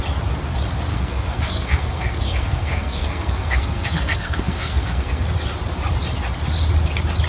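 Many short, high-pitched animal calls scattered through, over a low steady rumble.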